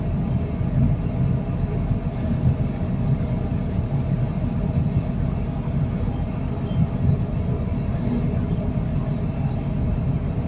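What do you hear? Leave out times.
Heavy construction machinery running steadily, a continuous low rumble.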